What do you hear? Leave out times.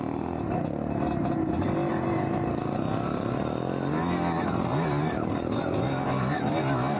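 Dirt bike engine running under way, its revs rising and falling again and again as it is ridden over rough ground.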